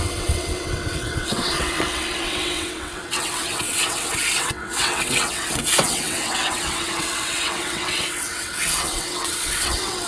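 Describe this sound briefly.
Vacuum cleaner running steadily with an even hum, its hose nozzle pushed over a car's carpeted floor.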